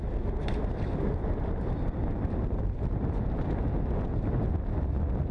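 Wind buffeting the camera's microphone: a steady, heavy rumble, with a single brief click about a second in.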